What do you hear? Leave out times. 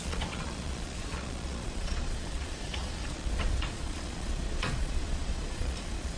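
Irregular sharp clicks and ticks, about ten in all, from a metal hand tool and clamp screw as a rod clamp is tightened on a tubular support frame. A steady low hum runs underneath.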